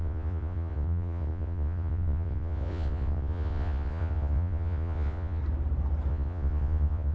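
A boat underway: a steady low engine drone, with wind buffeting the microphone and water washing past.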